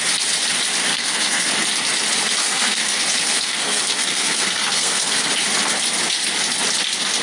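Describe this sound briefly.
Heavy downpour: steady hiss of rain with many sharp drop impacts close by, drumming on a translucent canopy roof overhead.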